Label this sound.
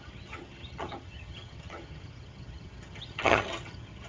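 ambience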